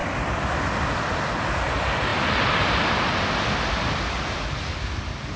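Small waves breaking and washing up a sandy beach: the surf hiss swells to its loudest about halfway through, then fades, over a steady low rumble.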